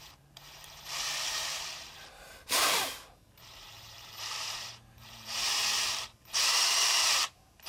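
Cordless drill run in short trigger bursts, about six in all, spinning the wire core of a large fly to twist the fibres tight. Each burst is a whir that starts and stops abruptly, the longer ones lasting about a second. About two and a half seconds in there is one brief, louder rush, the loudest moment.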